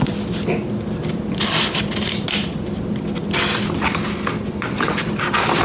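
Pages of a picture book being turned and handled: several soft paper rustles and swishes, with a light click about two seconds in.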